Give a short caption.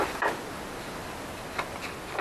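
Scrapbook card stock being handled and creased on a tabletop: light taps and short paper clicks.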